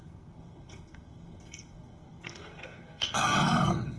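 A person gulping from a large plastic drink jug, with faint swallowing clicks, then a loud, rough exhale of satisfaction about three seconds in, after the drink.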